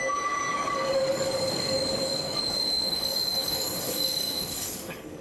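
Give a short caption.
Two-car Pacer railbus moving along the track with its wheels squealing on the rails.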